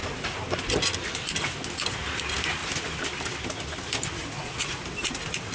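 Scissors snipping through bunches of soaked glass noodles: a run of short, sharp clicks at an irregular pace of about two a second.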